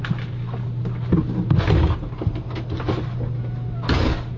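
Handling noise from hands working at the base of an RV toilet while fitting nuts onto its floor bolts: light clicks and rustling, with two louder scuffs about one and a half seconds in and near the end, over a steady low hum.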